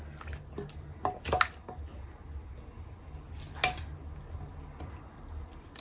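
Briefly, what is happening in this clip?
Metal kitchen tongs lifting tender braised beef out of a pot of birria broth: wet squelching and broth dripping back into the pot, with a few short light clicks of the tongs.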